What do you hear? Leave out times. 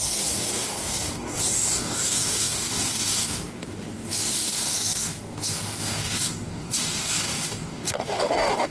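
Pressure washer spraying water onto pavement in several bursts of loud hiss, started and stopped with the trigger, with its motor humming steadily underneath.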